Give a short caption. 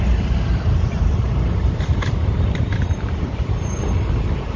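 Steady traffic noise: motorcycle, car and truck engines running close by.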